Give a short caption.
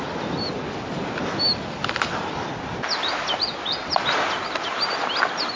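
Small birds chirping in quick repeated calls.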